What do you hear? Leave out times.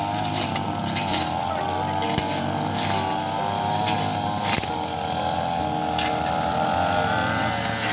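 Backpack brush cutters running while cutting undergrowth, their engine whine rising and falling as the throttles are worked, with occasional sharp ticks.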